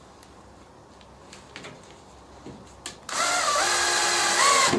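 Cordless drill-driver driving a screw through aluminium angle into a wooden support. A few light clicks come first, then the motor runs loudly for about a second and a half, its whine stepping up and down in pitch.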